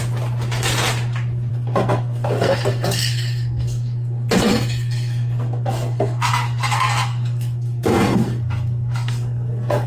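Groceries being put away in an open refrigerator: plastic tubs and packages set onto the shelves with clinks, knocks and rustling, two louder knocks about halfway through and near the end. A steady low hum runs underneath.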